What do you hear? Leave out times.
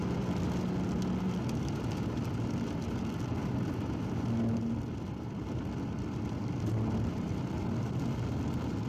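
Steady road noise inside a car driving on a wet highway: tyres on the wet road surface with the engine running underneath.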